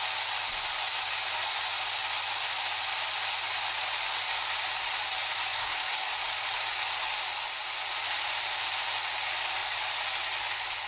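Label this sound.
hiss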